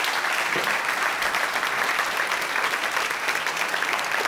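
Audience applauding steadily in a large hall, many hands clapping.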